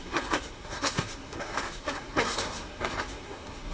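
Marker pen writing on paper: a faint run of short scratching strokes as words are written out by hand.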